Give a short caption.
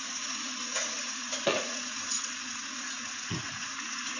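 Chili garlic sauce (garlic, chili paste and tomato sauce in oil) sizzling in a pan while a wooden spatula stirs and scrapes through it, with scattered light knocks of the spatula against the pan.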